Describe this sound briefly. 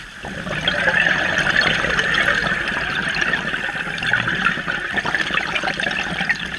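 Scuba diver breathing underwater through a regulator: hissing inhalations alternate with longer spells of bubbling exhaled air, about five breaths in all.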